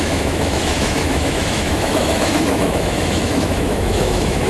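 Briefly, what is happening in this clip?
Freight train cars rolling past with a steady rumble and clatter of steel wheels on rail.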